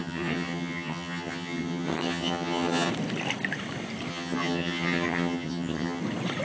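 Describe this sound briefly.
Small choppy waves lapping and splashing close to the microphone.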